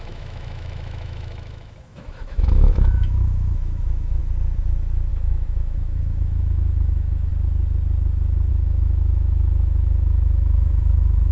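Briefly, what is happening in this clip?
Ford Focus RS's 2.3-litre turbocharged four-cylinder starting up and idling.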